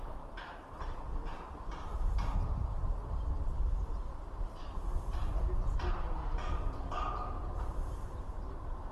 Kalemegdan, Belgrade - Priprema za koncert (concert preparation)
Belgrade, Serbia, 14 June 2011